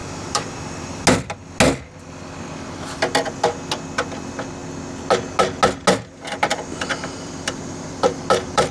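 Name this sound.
screwdriver tapping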